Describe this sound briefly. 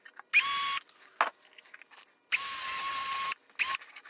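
Handheld power drill running in three short bursts, each spinning up quickly to a steady whine, as it turns screws in the plastic intake housing. Light clicks and the handling of plastic parts sound between the bursts.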